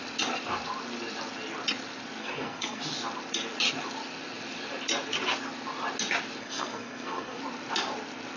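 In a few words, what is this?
frying food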